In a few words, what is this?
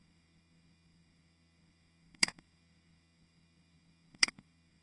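computer mouse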